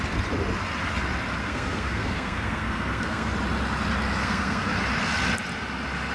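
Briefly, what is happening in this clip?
Tractor engine running steadily while hauling a loaded trailer of big square hay bales.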